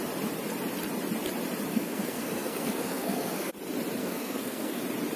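Steady rushing of flowing creek water, an even hiss with little low rumble, briefly cut off about three and a half seconds in.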